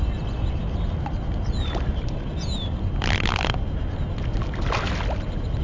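Water splashing as a northern pike swirls and thrashes at the surface, with two brief splashes about three and five seconds in, over a steady low rumble.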